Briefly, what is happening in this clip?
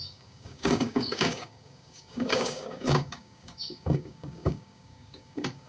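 Plastic rear cabinet of a CRT television being handled and pulled off: a series of irregular knocks, thuds and short scrapes.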